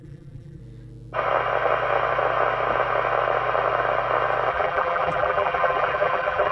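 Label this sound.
CB radio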